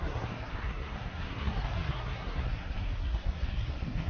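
Wind buffeting the microphone with a heavy, gusty low rumble, over the steady wash of small waves breaking onto a sandy beach.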